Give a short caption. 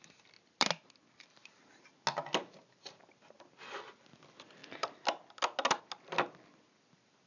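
Handling noise from a plastic Rainbow Loom as the rubber-band bracelet is pulled off its pins with a hook.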